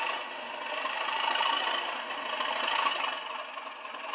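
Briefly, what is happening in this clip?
Sound decoder in a model Class 37 diesel locomotive playing its recorded diesel engine sound through the model's small speaker as it runs. The sound is thin.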